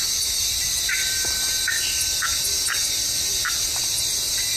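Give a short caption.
Tropical forest ambience: a dense, steady high insect chorus with short, level piping calls scattered throughout.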